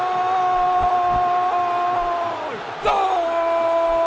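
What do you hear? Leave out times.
A Spanish-language football commentator's long, drawn-out goal cry.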